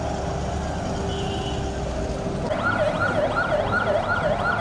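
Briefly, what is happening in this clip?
Motorcade vehicles running.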